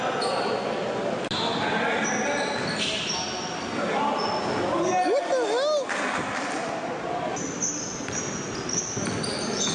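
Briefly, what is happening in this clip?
Live game sound of an indoor basketball game: the ball bouncing on the hardwood floor, shoes squeaking on the court, and players' voices calling out, all echoing in the gym.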